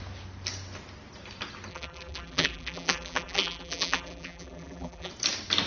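Irregular clicks and light knocks of a hand working at the switches and wiring in a VW trike's instrument pod, over a low steady hum that fades out for a while in the middle and comes back near the end.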